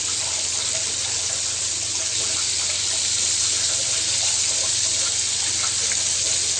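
Flour-coated chicken pieces deep-frying in hot oil in a wok: a steady sizzle.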